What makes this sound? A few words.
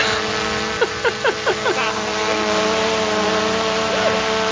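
drone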